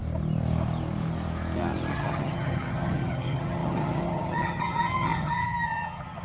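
Rooster crowing among tethered gamecocks: one long crow about four and a half seconds in, over a steady low rumble.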